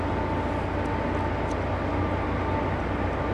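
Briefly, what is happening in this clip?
Steady drone of a motorboat under way.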